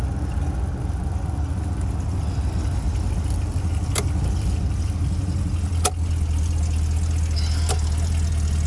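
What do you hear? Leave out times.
1964 Dodge 330's 383 V8 heard from inside the cabin while driving, a deep steady exhaust rumble.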